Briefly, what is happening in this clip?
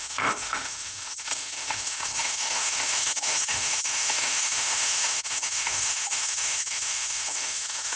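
Whole green chillies sizzling in hot oil with a tempering of mustard seeds and lentils, a steady frying hiss dotted with crackling clicks, while a spatula stirs them in a nonstick pan.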